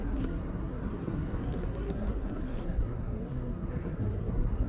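Sea water washing and lapping, a steady rushing noise, with a few faint high clicks through the middle.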